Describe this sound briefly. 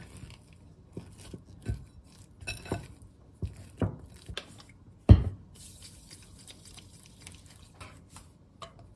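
Kitchen handling sounds while working bread dough: a quick run of light clicks and taps.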